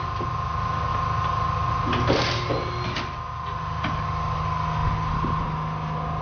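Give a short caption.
Pneumatic tire changer working a tire off its rim.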